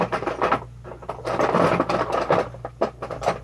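Hands working on plastic toy robots and their packaging: irregular clicks, knocks and rustling.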